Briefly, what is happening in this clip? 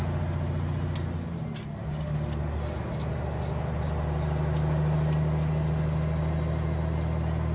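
Caterpillar 3406B inline-six diesel of a semi truck pulling on the highway, heard from inside the cab as a steady low drone.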